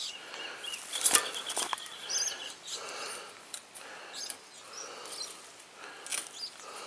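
Barbed wire being wrapped and tied off by hand on a steel star picket: scattered clicks and scrapes of wire and pliers against the post, the sharpest about a second in. Birds chirp in the background.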